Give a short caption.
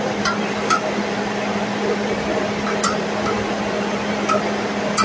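Hobart Handler 120 MIG welder's wire feed motor running steadily with a faint hum, feeding new flux-core wire through the gun liner, with a few light scattered clicks.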